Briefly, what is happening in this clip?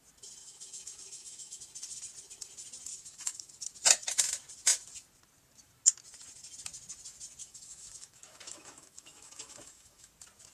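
Handling noise from working on a pedestal fan's electric motor with a screwdriver: scattered metal clicks and clinks of tool, motor housing and small screws and nuts on a hard table.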